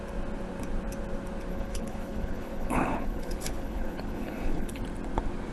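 Fingernails picking and scratching at the backing paper of a model's deck sheet to peel it off: scattered small clicks and scratches, with a brief rustle a little after halfway.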